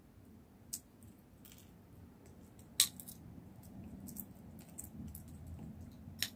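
Sunflower seeds being cracked open and husked by hand: quiet, scattered sharp clicks of shells splitting and seeds set down on the table, the loudest about three seconds in.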